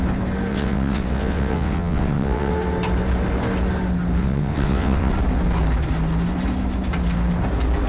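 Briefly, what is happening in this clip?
Peugeot 306 rear-wheel-drive rally car's engine, heard from inside the cabin, revving hard as it drives a gravel stage. The pitch climbs and falls again and again, dropping sharply at several gear changes, while gravel rattles under the car.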